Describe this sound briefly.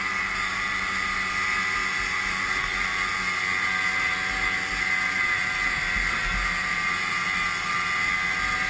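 Vintage snowmobile's two-stroke engine running at trail speed, steady with small changes in engine speed as the rider eases off and back on, heard from the sled itself with wind and track noise underneath.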